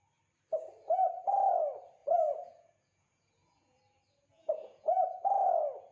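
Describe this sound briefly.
Spotted dove cooing.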